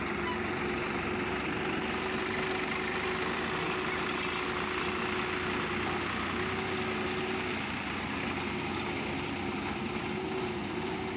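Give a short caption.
Diesel engine of a JCB backhoe loader running at high, steady revs while the backhoe digs.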